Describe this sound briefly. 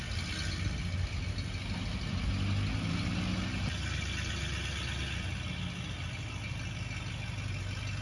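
Pickup truck engine running with a steady low hum.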